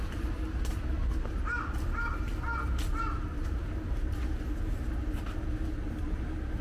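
A crow cawing four times in quick succession about one and a half seconds in, over a steady low rumble.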